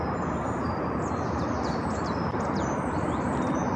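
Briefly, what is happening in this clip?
Outdoor ambience: a steady rushing background noise with small birds chirping.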